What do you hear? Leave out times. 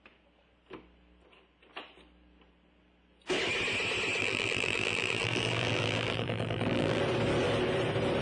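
Kymco Super 9 scooter's small two-stroke engine.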